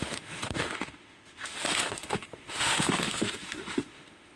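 Dry coconut husks rustling, crackling and knocking as they are pulled apart and shifted by hand, with two busier bursts of rustling midway before it settles.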